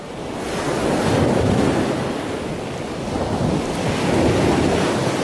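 Ocean surf with wind noise, swelling in over the first second and a half, then rolling on in slow surges.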